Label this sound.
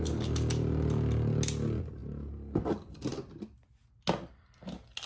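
spinning top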